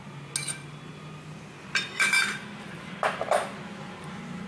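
Steel spoon and stainless-steel tumbler clinking together: a single sharp clink, a quick cluster of clinks about one and a half seconds in, then two more, each with a brief metallic ring.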